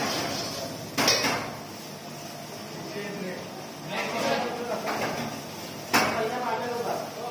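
Commercial kitchen ambience: staff talking in the background amid the clatter of steel dishes and utensils, with two sharp clanks, one about a second in and a louder one about six seconds in.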